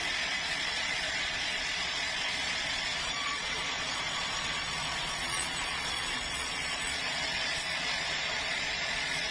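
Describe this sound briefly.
Sawmill band saw running steadily as it cuts boards from a large red meranti log, a continuous machine whine with no pauses.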